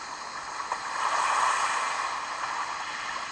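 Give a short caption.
Small sea waves washing in over a pebble shore and around rocks.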